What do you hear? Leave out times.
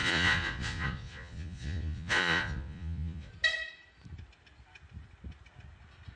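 Narrow-gauge railway locomotive sounding three short toots on its whistle.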